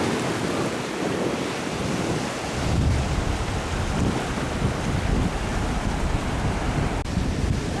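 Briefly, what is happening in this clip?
Ocean surf breaking and washing over a rocky shore, with gusts of wind buffeting the microphone in low, uneven rumbles.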